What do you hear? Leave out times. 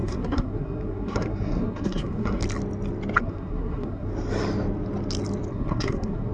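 Scattered soft taps and rubs of a fingertip on a boAt smartwatch's touchscreen, with handling noise close to the microphone, at irregular intervals. A steady low hum sits underneath.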